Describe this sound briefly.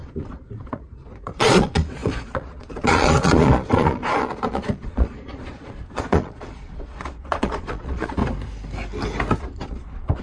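A cardboard box being opened and unpacked by hand: irregular scraping and rubbing of cardboard flaps and a moulded pulp packing insert.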